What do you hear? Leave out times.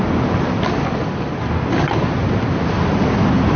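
Steady wash of wind and surf, broken by a few short sharp clicks as gear is stowed in a bag on the 4x4's spare wheel.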